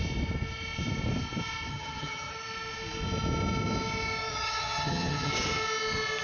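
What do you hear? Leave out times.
Steady, high-pitched motor whine from an RC model aircraft flying overhead, its tones drifting slightly. It is broken by a few bursts of low rumble.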